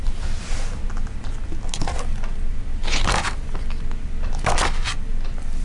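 Paper pages of a large book being turned by hand: a few short rustles, the loudest about three seconds in and another a second and a half later.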